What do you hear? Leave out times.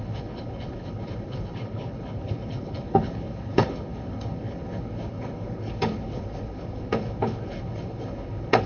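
Kitchen food-preparation noises: scattered knocks and clinks of dishes and utensils on the counter.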